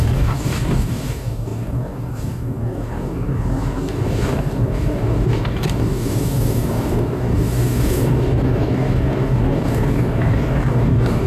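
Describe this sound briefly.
Vehicle engine running steadily with road rumble while driving.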